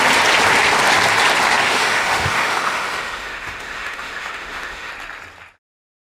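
Audience applauding, a dense spatter of many hands clapping that dies away over the last few seconds and stops about five and a half seconds in.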